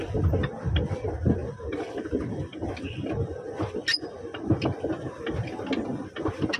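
Pedal boat under way: its paddle wheel churning the water, with irregular knocks and clicks from the pedal drive and one sharp click about four seconds in.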